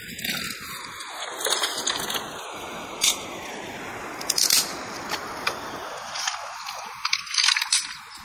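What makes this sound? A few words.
clicks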